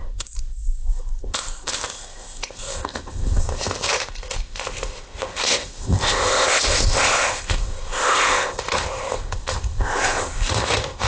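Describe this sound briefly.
Small screws being taken out of the sheet-metal back and bracket of a laptop-style LCD panel with a screwdriver: a long string of irregular clicks, taps and scrapes as the screwdriver, screws and metal are handled.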